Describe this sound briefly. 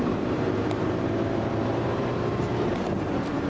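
Turbocharged VW Golf VR6 six-cylinder engine at full throttle, heard from inside the cabin, on a hard acceleration run. The engine note climbs and drops back at each of several gear changes while the car pulls to about 200 km/h.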